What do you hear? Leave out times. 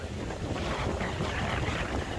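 Strong gusting wind buffeting the microphone with a heavy low rumble, over a steady hiss of rain and wet traffic.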